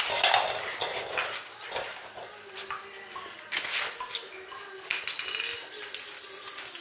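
Czechoslovakian wolfdog puppies at play with toys on a tiled floor: sharp knocks and clattering of plastic toys and claws on the tiles. Near the end comes a fast run of very high squeaks, several a second.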